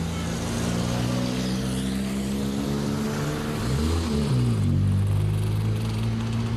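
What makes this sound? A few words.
car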